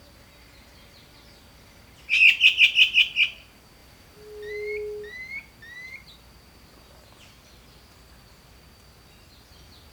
Rio Acima, Minas Gerais - Birds in the countryside at dawn, river in background in Brazil (Minas de Gerais)
Birds are singing at dawn in the countryside close to Rio Acima, MG, Brazil.
River in background.
Recorded by a MS Setup Schoeps CCM41+CCM8 in Cinela Zephyx Windscreen.
Recorder Sound Devices 633.
Sound Reference: BRA170304T06
Recorded at 5h30AM